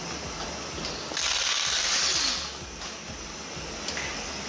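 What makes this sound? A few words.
impact wrench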